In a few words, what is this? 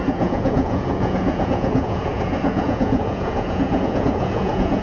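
train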